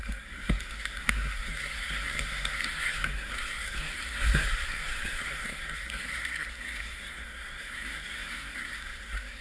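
Steady hiss of a rider sliding fast through deep powder snow, with a couple of low thumps, one about half a second in and one near the middle.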